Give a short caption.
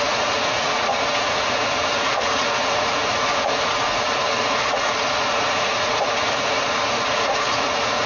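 ENCAD NovaJet 750 wide-format inkjet printer printing.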